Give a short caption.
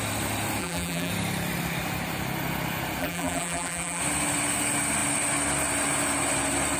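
Road traffic on a steep climb.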